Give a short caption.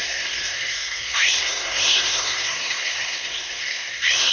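Angle grinder fitted with a metal grinding disc switched on and spinning freely with a steady high whine.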